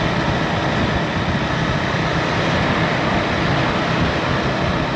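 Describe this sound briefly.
Husqvarna Svartpilen 401's single-cylinder engine running at a steady cruise, buried in a loud, steady rush of wind noise.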